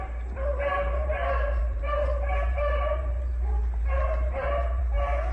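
Rabbit-hunting hounds baying steadily, about two calls a second, the voices overlapping: the sound of hounds running a rabbit's track.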